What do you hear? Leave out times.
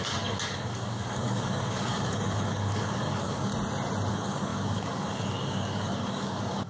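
Urad dal dosa batter sizzling on a hot tawa over a gas burner, a steady hiss with a few sharp clicks.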